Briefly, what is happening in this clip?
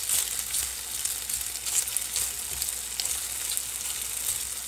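Potato strips sizzling as they fry in oil in a skillet, with scrapes and taps of a spatula as the pieces are turned to brown on the other side.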